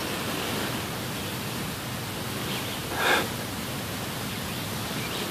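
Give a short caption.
Long, soft breaths blown into a smouldering char-cloth ember inside a jute-rope tinder bundle to coax it into flame.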